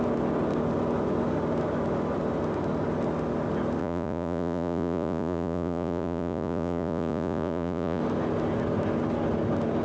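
Steady mechanical drone of a running engine or machine, holding several constant tones without change.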